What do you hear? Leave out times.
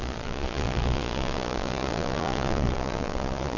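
Wind buffeting the microphone, a steady low rumble, over the wash of small waves breaking on a sandy beach.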